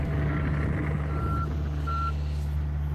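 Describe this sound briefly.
John Deere compact excavator's diesel engine running steadily under work.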